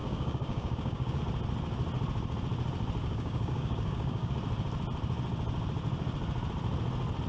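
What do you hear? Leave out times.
Small gasoline go-kart engines idling steadily, heard close up from aboard a kart.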